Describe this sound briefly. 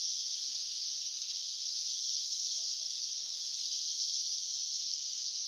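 A dense, steady chorus of insects: a high, shrill hiss that holds without a break.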